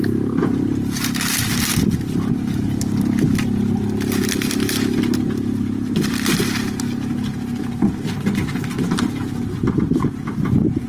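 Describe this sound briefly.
Dry palm-leaf thatch crackling and scraping in short irregular bursts as a monkey clambers over it, over a steady low hum.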